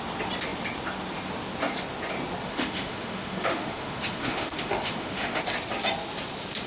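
Small pet cage birds, a male zebra finch among them, giving short, sharp chirps and ticking calls at irregular intervals, the sharpest about three and a half seconds in. A faint steady low hum sits underneath.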